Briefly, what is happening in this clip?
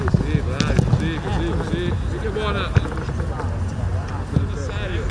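Footballs being struck in a shooting drill.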